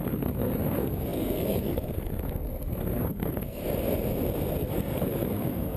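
Wind buffeting the microphone of a camera on a paraglider pilot in flight: a loud, steady low rumble of airflow.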